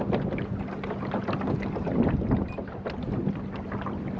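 Water lapping and slapping against a small aluminium boat's hull in irregular little knocks, with wind on the microphone and a steady low motor hum underneath.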